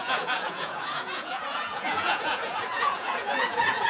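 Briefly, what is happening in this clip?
Comedy club audience laughing, a steady mass of many voices.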